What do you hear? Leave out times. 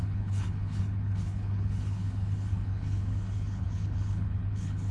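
Wood lathe running with a steady low hum.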